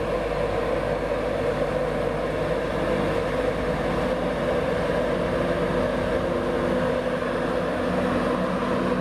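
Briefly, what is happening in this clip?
A Class 91 electric locomotive pulls slowly out of the station at the head of its train. It makes a steady hum that grows a little as it draws alongside.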